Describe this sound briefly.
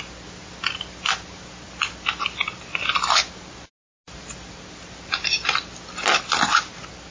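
Sharp plastic clicks and crackles from small makeup containers and a clear plastic star-shaped mould being handled, twisted and pressed.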